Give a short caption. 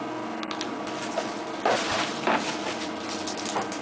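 Packaging crinkling and rustling as a wrapped fingerboard deck is handled and unwrapped.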